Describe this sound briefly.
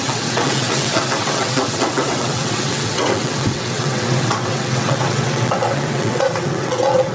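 Paneer crispy sizzling in a hot iron wok while a steel ladle stirs and scrapes it, with repeated metal clinks of ladle on pan.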